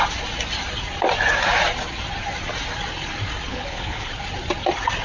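Handling noise from work at a 15-inch speaker cone with a soldering iron: a sharp tap about a second in, followed by a short scrape, then two light clicks about four and a half seconds in.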